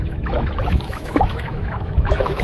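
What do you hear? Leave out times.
Water splashing and trickling around a small wooden canoe as a paddle works the water, with irregular small splashes.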